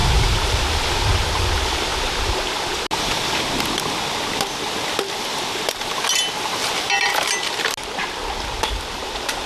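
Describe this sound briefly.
A large knife chopping into a young green coconut, with irregular sharp chops and clicks. A rocky stream runs steadily underneath.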